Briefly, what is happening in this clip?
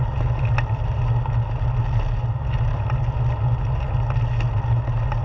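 Steady low rumble and road noise of a bicycle rolling over a brick-paved street, carried through the handlebar into the mounted camera.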